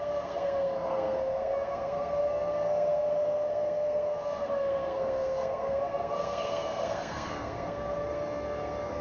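Vacuum extraction motor whining steadily while its upholstery nozzle is drawn over a car's fabric door panel, the pitch dipping slightly and recovering a few times. A brief hiss rises over it about two-thirds of the way through.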